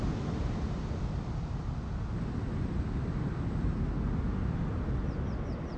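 A steady deep rumbling noise that slowly fades. Near the end a quick run of short, high chirps, about four a second, joins it.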